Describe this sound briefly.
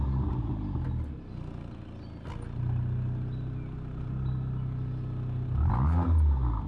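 2024 Porsche Macan's turbocharged 2.0-litre four-cylinder engine heard at the dual exhaust tips.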